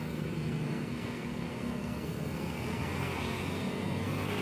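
Traffic on a winding mountain road: a steady drone of car and motorcycle engines, with one vehicle growing louder near the end.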